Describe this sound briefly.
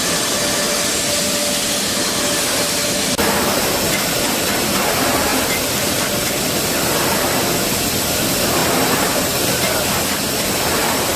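Steady factory machinery noise with a constant hiss.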